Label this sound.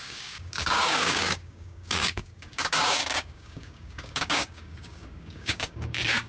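duct tape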